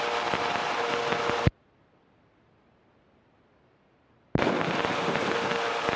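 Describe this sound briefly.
Engine and wind noise coming through the autogyro's intercom as the headset microphone switches open.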